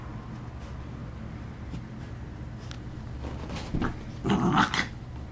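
A West Highland white terrier gives two short vocal sounds, a brief one about four seconds in and a louder one about four and a half seconds in, over faint rustling of a wet puppy rolling and rubbing himself dry on a towel.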